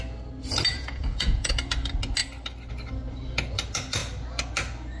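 Metal spoon clinking against a small glass bowl in quick, irregular ticks as wasabi is stirred into hot sauce.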